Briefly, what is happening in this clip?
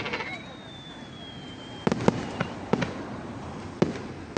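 Aerial fireworks display.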